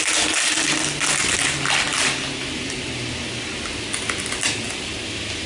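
Crinkly plastic snack bag being handled and opened, a dense crackle for about two seconds, then quiet apart from a few faint clicks.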